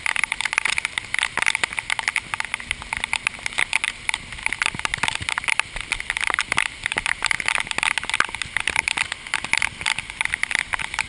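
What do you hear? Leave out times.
Raindrops striking the camera's housing and microphone as a dense, irregular patter of sharp taps during a heavy downpour.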